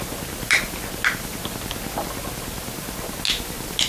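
Four light, sharp clicks and taps of a small screwdriver and parts inside an opened avionics radio, two in the first second and a half and two more near the end, with a few fainter ones between, as a replacement lithium memory battery is tried in its compartment.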